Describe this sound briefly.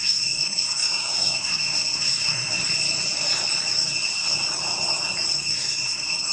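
Steady, high-pitched insect chorus droning without a break.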